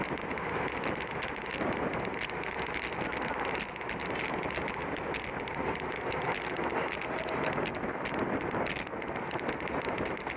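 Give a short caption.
Riding noise picked up by a camera on a racing bicycle at speed: a steady rush of air and road with constant crackling and rattling.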